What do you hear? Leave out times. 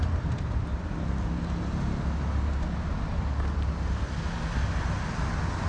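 City street traffic: car engines running and passing over a steady low rumble.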